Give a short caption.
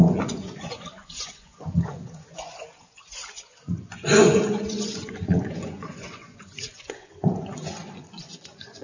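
Water on an underground river splashing and dripping in quick, irregular splashes.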